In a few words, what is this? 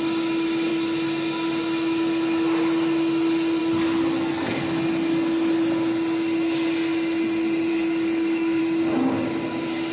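CNC router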